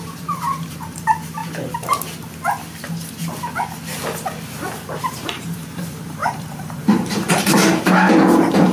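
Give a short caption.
Nursing puppies squeaking and whimpering in many short, high chirps.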